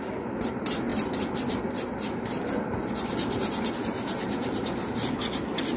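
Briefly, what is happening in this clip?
A paintbrush brushing blue acrylic paint onto a paper cup, in quick, repeated scratchy strokes.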